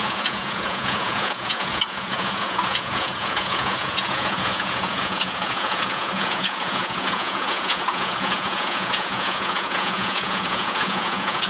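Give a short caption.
A tractor-driven flour mill (chakki) running: the tractor's diesel engine turns a power take-off shaft and a line of flat-belt pulleys, giving a steady, dense mechanical clatter and rattle over a low, steady engine hum.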